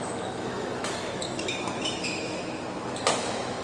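Badminton rally on a hall court: a racket strikes the shuttlecock with a sharp crack just after three seconds in, after a fainter hit about a second in, and shoes give several short squeaks on the court floor in between, over the hall's steady background noise.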